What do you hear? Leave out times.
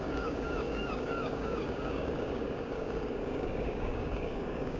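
Steady rolling noise of a board riding over pavement, with wind rumbling on the microphone.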